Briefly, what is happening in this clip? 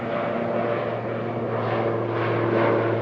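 Twin-engine turboprop airliner, a De Havilland Canada Dash 8, landing.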